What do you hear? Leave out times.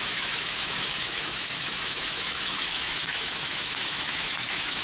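Pea-size hail and heavy rain falling on wet pavement and brick: a steady dense hiss.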